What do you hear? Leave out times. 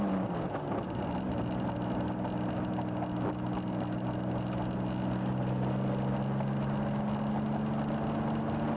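A 1992 Chevrolet S-10's 2.8-litre V6, heard from inside the cab while driving, with steady road noise underneath.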